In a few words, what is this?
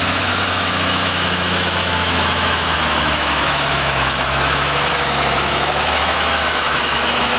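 tractor engine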